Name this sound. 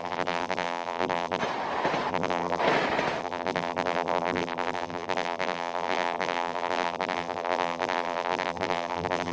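passenger train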